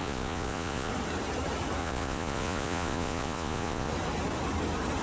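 Steady rushing of the FlowRider wave machine's pumped sheet of water flowing fast over its padded wave surface.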